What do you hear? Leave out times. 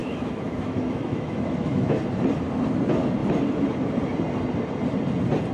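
Thameslink Class 700 electric multiple unit moving past at close range: loud steady running noise with a low hum, and frequent clicks and knocks from the wheels crossing rail joints.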